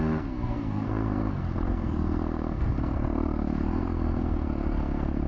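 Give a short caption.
Yamaha YZ250FX dirt bike's four-stroke single-cylinder engine being ridden.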